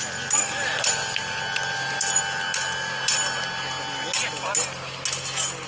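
Two sabres clashing in a staged duel: sharp metallic clinks of blade on blade, about a dozen at irregular intervals.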